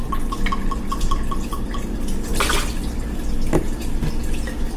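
Triple sec pouring from an upturned bottle through a metal pour spout into a blender jar, gurgling with evenly spaced air bubbles, about five a second, for about two seconds. Two sharp knocks follow later.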